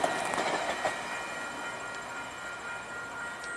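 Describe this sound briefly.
Bilevel GO train coaches rolling over a level crossing, their wheels clicking sharply over the rail joints.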